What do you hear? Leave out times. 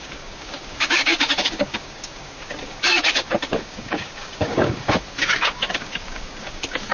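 Cordless drill-driver driving pocket-hole screws into pine frame joints, heard as four short bursts of rapid clicking. Knocks and taps from handling the wooden frame come between the bursts.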